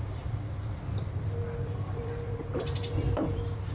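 Small songbirds chirping again and again, short high downward-sliding notes, over a steady low background rumble. A single light knock sounds about three and a half seconds in.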